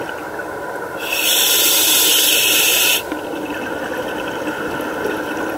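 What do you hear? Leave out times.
Scuba diver breathing through a regulator underwater.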